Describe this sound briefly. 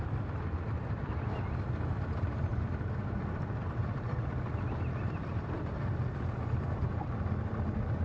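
Engine idling with a steady low rumble.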